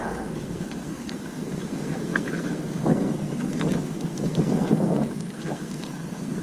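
Wind buffeting the microphone over water sloshing against a small boat's hull, swelling twice, about three and five seconds in, with a few small splashy clicks.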